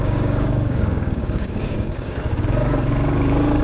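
Royal Enfield Hunter 350's single-cylinder engine running steadily while the motorcycle cruises along the road, heard from the rider's seat.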